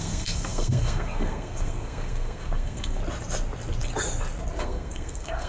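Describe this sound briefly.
Eating sounds: chewing and small mouth clicks and smacks as rice, pork and greens are eaten by hand, with fingers working through rice on a wooden platter.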